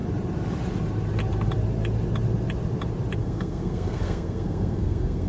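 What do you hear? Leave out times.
Car cabin while driving: a steady low rumble of engine and road noise.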